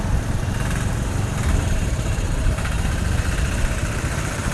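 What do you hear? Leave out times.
Bajaj Avenger motorcycle's single-cylinder engine running steadily at low riding speed.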